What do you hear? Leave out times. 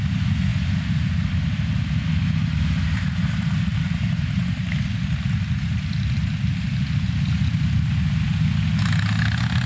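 Steady low rumble of a moving vehicle's engine and road noise.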